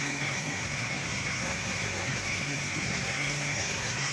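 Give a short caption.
Mahindra 415 DI tractor's four-cylinder diesel engine running steadily under load, driving a rotary tiller (rotavator) through its PTO shaft as the blades churn wet soil.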